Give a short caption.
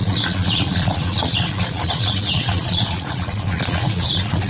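Small birds chirping continuously.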